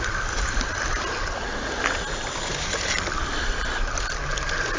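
Spinning reel cranked steadily, a faint even whir, as a small hooked catfish is reeled in.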